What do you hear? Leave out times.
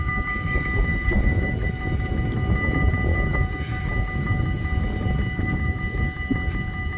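Train running at a station platform: a low rumble under a steady high whine of several held tones that stay at one pitch.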